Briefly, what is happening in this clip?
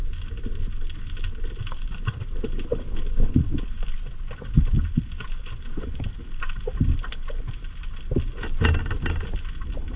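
Underwater sound picked up through an action camera's waterproof housing: a muffled, steady low rumble of moving water with irregular small clicks and crackles throughout.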